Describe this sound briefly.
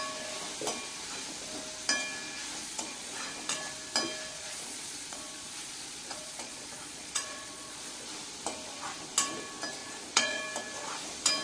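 Sliced onions, chillies and curry leaves sizzling in hot oil in a kadai while a steel spoon stirs them, knocking and scraping against the pan with short metallic rings.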